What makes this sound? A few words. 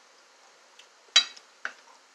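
cutlery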